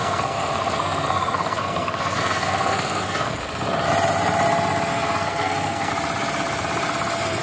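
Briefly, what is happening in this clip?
VST Shakti 130 DI single-cylinder diesel power tiller running steadily under load as its rotary tiller works the soil.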